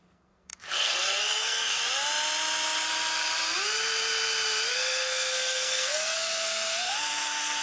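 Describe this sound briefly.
Metabo SB 18 cordless hammer drill.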